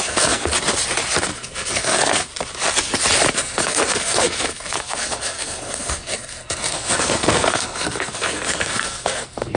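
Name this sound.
sewing machine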